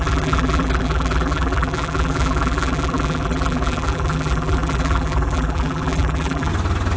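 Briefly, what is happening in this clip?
Sonalika tractor's diesel engine running steadily, heard from the driver's seat, with a steady whine above the engine note that is typical of its turbocharger whistling.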